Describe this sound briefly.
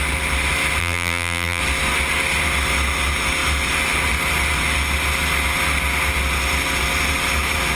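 Weight-shift microlight trike's engine and pusher propeller running steadily in cruise.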